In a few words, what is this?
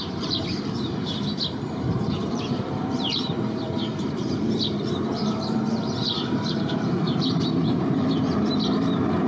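bird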